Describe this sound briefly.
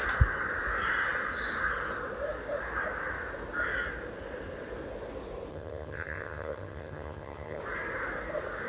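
Birds calling in the background: a string of harsh, rough calls in short bursts, with faint high chirps of small birds.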